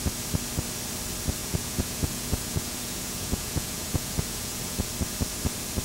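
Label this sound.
hum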